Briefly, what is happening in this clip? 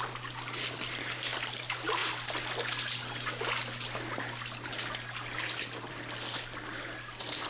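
Shallow creek trickling.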